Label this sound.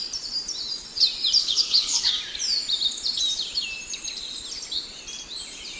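birds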